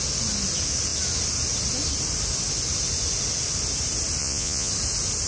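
A steady, high-pitched chorus of summer cicadas, with faint distant human voices underneath.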